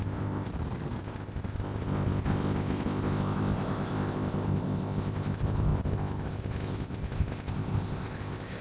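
Falcon 9 first stage's nine Merlin 1D engines in flight, heard from the ground as a deep, noisy rumble that swells louder about two and a half seconds in.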